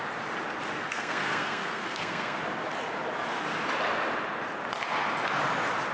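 Ice hockey play: skate blades scraping and carving the ice in a steady hiss, with several sharp clacks of sticks and puck.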